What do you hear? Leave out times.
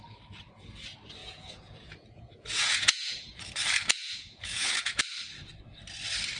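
Toy handcuffs clicking and their chain rattling as they are handled and taken off, many small clicks.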